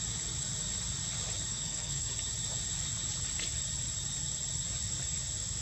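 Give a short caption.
Insect chorus droning steadily at a high pitch over a low rumble, with a few faint ticks.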